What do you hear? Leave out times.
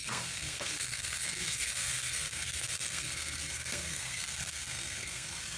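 Ground beef sizzling as it browns in a wok, stirred and scraped with a spatula, with frequent sharp clicks and taps of the spatula against the pan over a steady hiss.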